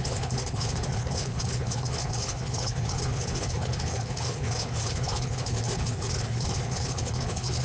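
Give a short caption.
Drag race car's engine running loud with a rapid clatter.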